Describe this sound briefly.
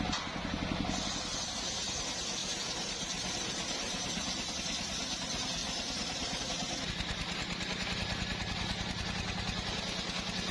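Homemade engine-driven circular sawbench running, its large blade ripping lengthwise through a hardwood plank, with the engine's steady drone under the cutting.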